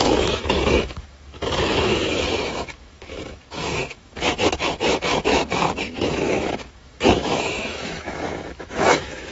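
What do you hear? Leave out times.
Drawing on paper: a dark drawing stick scraping across the sheet in short, irregular strokes with brief pauses between them.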